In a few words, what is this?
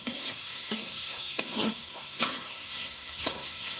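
wok stirring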